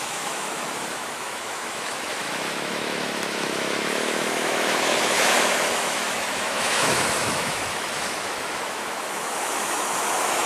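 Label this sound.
ocean waves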